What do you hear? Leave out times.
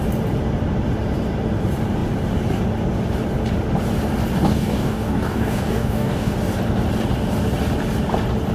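Cabin noise inside a moving city bus: a steady drone of engine and road noise with a constant low hum, and scattered rattles and clicks with a few sharper knocks.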